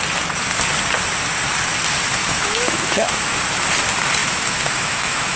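Dry brush and leaves crackling and twigs snapping under footsteps as someone pushes through dense jungle undergrowth, scattered clicks over a steady high background hiss.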